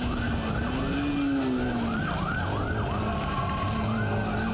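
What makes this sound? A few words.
police siren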